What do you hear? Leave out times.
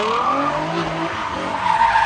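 Nissan 350Z doing burnout donuts: its V6 engine revs up and down again and again while the spinning rear tyres squeal on the pavement.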